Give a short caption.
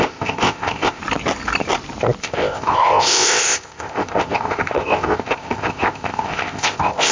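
Close-miked eating of Chapagetti black-bean instant noodles: wet, sticky chewing and lip smacks.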